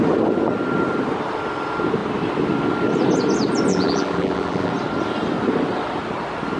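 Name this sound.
road traffic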